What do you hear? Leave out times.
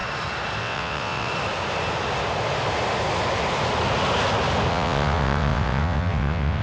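Gulfstream G650ER business jet's twin Rolls-Royce BR725 turbofans spooling up to takeoff power.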